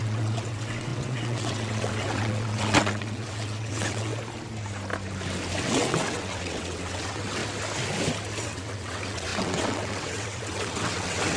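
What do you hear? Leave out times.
Wind buffeting the microphone in uneven gusts.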